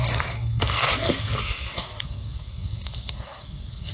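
Dry leaves and grass rustling close to the microphone, with a louder rustle about a second in and a few faint ticks after it, over a steady high drone of insects.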